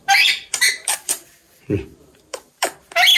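Rainbow lorikeet giving harsh, screechy squawks: one just after the start, a quick run of short sharp calls around half a second in, and another squawk about two and a half seconds in.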